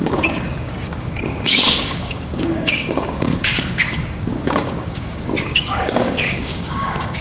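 Tennis rally on a hard court: sharp racket strikes on the ball roughly a second apart, with ball bounces and players' footwork and grunts between them.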